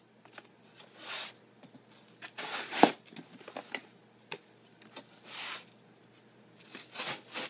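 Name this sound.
knife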